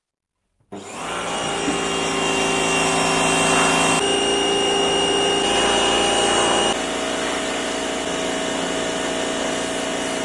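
Electric pressure washer running steadily while its water jet sprays down a bare car chassis. Its tone shifts abruptly a couple of times, and it cuts off suddenly near the end.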